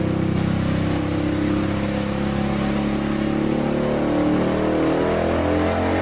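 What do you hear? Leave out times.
Husqvarna 701 Supermoto's single-cylinder engine running flat out on a dyno, breathing through a Tekmo header and an unbaffled Wings silencer.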